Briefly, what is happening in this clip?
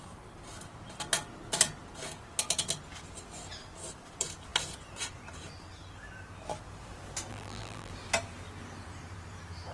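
Metal filler cap of a Dietz kerosene lantern being fitted and screwed onto the fuel fount.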